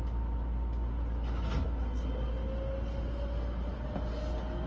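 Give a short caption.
Keikyu 1500 series electric train pulling away, heard from the driver's cab.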